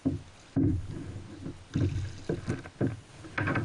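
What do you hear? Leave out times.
A run of irregular thumps and knocks against a plastic sit-on-top kayak, with splashing, as a hooked threadfin salmon is brought alongside and lifted aboard.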